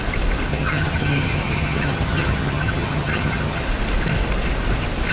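Scattered light knocks and clicks from gear being handled aboard a small inflatable boat, over a low steady rumble, with the sharpest knock near the end.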